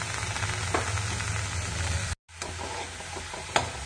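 Chopped onion sizzling in hot oil in a kadhai, the frying sound dropping out for a moment about halfway through. Near the end, a perforated metal spatula stirs the onion and clicks twice against the pan.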